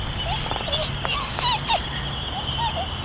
Laysan albatross dancing ... Sand Island ... Midway Atoll ... calls and bill clapperings ... white terns ... black noddy ... canaries ... open Sony ECM 959 one point stereo mic to Sony Minidisk ... warm ... sunny ... blustery morning ...